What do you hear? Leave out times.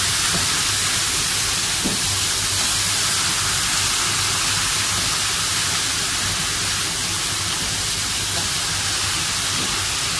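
Finely chopped beetroot frying in an oiled pan on a gas stove, giving a steady, even sizzle while it is stirred.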